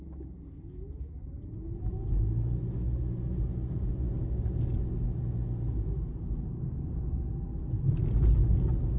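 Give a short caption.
A car driving through city traffic.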